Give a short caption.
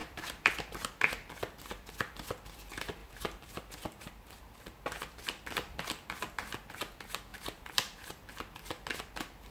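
A deck of tarot cards being shuffled by hand.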